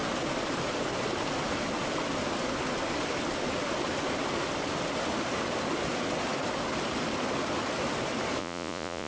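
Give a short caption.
Small waterfall splashing steadily over rocks into a plunge pool, a constant rushing of falling water.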